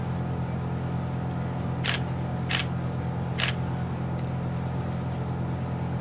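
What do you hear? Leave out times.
A steady, low mechanical hum, constant in pitch, with about a dozen sharp clicks in small clusters of two to four.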